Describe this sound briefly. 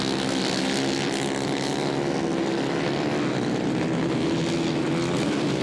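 Several 150 cc racing kart engines running hard on a dirt track, their pitch rising and falling over and over as the karts lift off and accelerate again through the bends.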